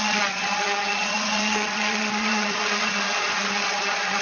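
Electric random orbital sander running steadily while sanding a wooden frame: a constant motor hum under a bright abrasive hiss. It cuts off suddenly at the very end.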